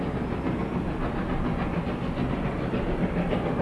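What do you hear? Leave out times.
Reading & Northern 425, a 4-6-2 Pacific steam locomotive, working upgrade with its train: a steady exhaust beat over the rumble of the train on the rails.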